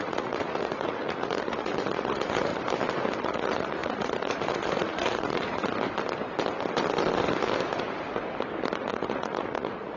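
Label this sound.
fireworks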